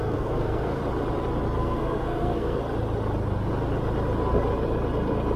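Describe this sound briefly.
Motorcycle running steadily along a road, heard from the rider's seat: an even engine hum mixed with wind and road noise.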